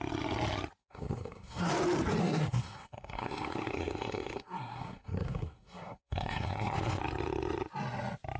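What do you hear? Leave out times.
Jaguar calling in a series of calls of varying length, each cut off by a brief silent break.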